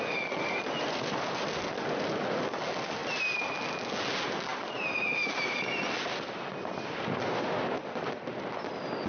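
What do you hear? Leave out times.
New Year's Eve fireworks: a dense, unbroken barrage of firecracker and rocket bangs, loud throughout. Several whistling rockets rise through it with falling whistles.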